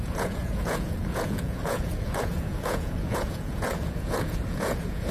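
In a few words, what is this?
marching boots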